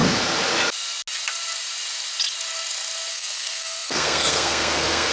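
Steel brake rotor and hub being slid onto the axle stub: a sharp metal clank just after the start, then a few light clicks, over a steady hiss.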